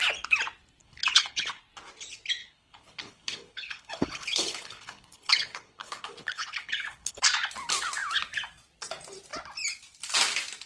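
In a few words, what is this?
budgie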